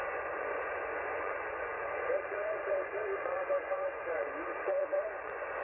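Receiver noise from a Yaesu HF transceiver's speaker on 20 metres, a steady hiss clipped to a narrow voice band. A weak distant station's voice is faintly heard through the static in the second half, fading in and out in poor band conditions.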